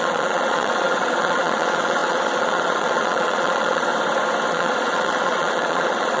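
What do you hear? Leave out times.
Home-movie film projector running with a steady mechanical whir and hum.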